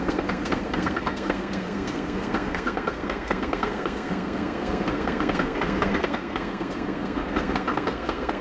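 Steam-hauled passenger train of coaches running past and drawing away, its wheels clattering over the rail joints in frequent sharp clicks over a steady rumble.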